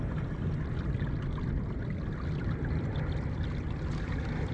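Steady rushing and trickling of water against a kayak hull.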